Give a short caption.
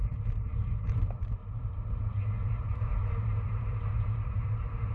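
Wind buffeting the microphone of a handlebar-mounted camera on a road bike ridden at race speed, a steady heavy rumble over tyre noise from the road, with a few sharp clicks and knocks from the bike.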